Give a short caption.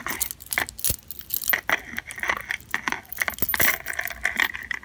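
Chunky gold-tone metal chain necklace with black links and spikes being turned over in the hands: the links clink and jangle in irregular bursts with short pauses between.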